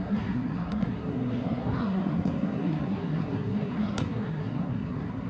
대한민국 서울특별시 서초구 서초동 서운로 178 - Seocho Elementary School
Seocho Elementary School, kids playing soccer